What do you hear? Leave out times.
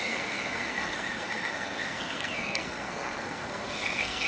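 High, thin whistling that wavers up and down in pitch, in two long stretches with a short break between them, over a steady background hiss.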